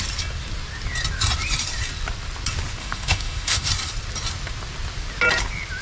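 Wood campfire crackling, with irregular sharp pops and a few short whistling hisses, while sausages on sticks roast over the flames. There are louder knocks and rustling of sticks and dry leaves as the skewers are propped in place, the loudest a little after five seconds in and near the end.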